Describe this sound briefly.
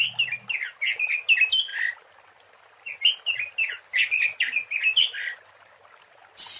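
Female Pekin robin (red-billed leiothrix) calling, played as a lure to draw males.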